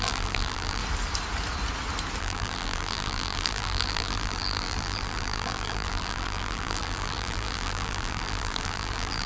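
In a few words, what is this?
insect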